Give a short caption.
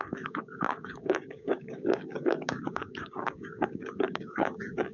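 Close-miked biting and chewing of crunchy dry clay chunks.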